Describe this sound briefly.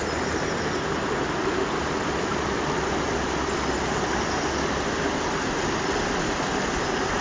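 Steady outdoor ambience: an even rushing noise with a few faint, short, high chirps now and then.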